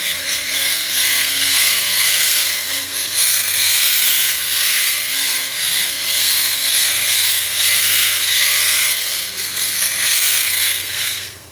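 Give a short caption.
HSP 1:10 4WD brushed electric drift car driving on a tile floor: its brushed motor and drivetrain run on and off with the throttle while the hard drift tyres slide across the tile.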